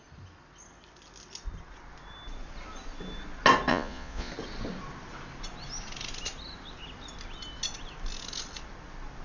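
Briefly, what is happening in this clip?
A kitchen knife scraping the skin off a raw carrot in a long run of repeated strokes. Before that, a peach is pulled apart by hand.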